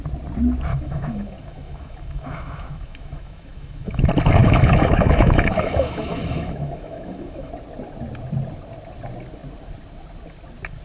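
Underwater recording from a scuba night dive: a low steady rumble with scattered faint clicks. About three and a half seconds in, a loud gurgling rush of bubbles lasts about two and a half seconds, typical of a diver exhaling through the regulator.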